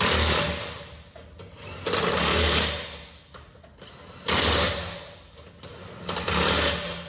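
Impact wrench driving lug nuts onto a truck wheel in five short runs of about a second each, every one starting suddenly and trailing off.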